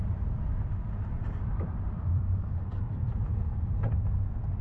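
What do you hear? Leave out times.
Steady low rumble of wind buffeting the microphone of a camera carried along on a moving bicycle.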